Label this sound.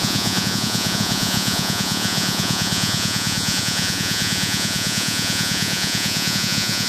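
generator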